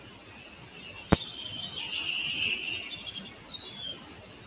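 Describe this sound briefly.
Small forest songbirds singing.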